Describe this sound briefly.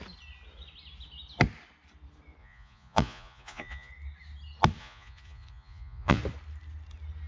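Light axe chopping into a fallen birch trunk.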